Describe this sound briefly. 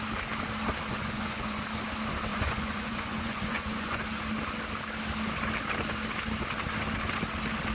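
Yamaha VX1100 jetski's four-stroke engine running steadily at towing speed, with a constant hum under the rush and hiss of the jet wake and spray.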